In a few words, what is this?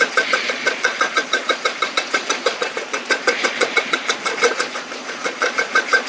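sifter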